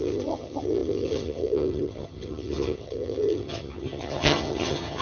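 Several domestic pigeons cooing, their calls overlapping, with a few clicks near the end.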